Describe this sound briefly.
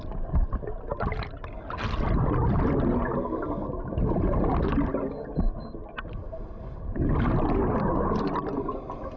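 Scuba diver breathing through a regulator underwater.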